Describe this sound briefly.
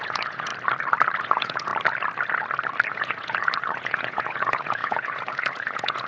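Thin jets of water from a homemade plastic-bottle fountain falling onto wet stones in a plastic tray: a steady splashing made of many small drops.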